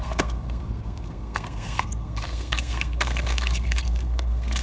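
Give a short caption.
Plastic zip bags of cables and connectors crinkling and rustling in a series of short crackles as they are handled, over a steady low hum.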